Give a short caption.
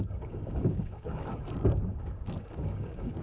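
Wind buffeting the microphone over water lapping at a small boat's hull, with several short sharp splashes as a hooked fish is hauled up out of the water.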